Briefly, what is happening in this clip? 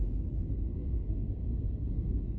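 Steady low rumble of engine and airflow noise heard inside the cabin of a Boeing 737-800 on its approach to land, with its CFM56-7B engines running. The noise holds level throughout, with no distinct events.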